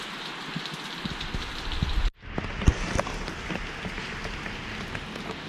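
Steady rain falling, an even hiss with drops ticking on surfaces close by. The sound cuts out for an instant about two seconds in, after which the individual drop ticks are more frequent.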